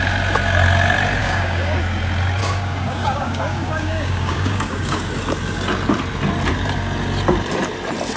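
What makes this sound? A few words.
excavator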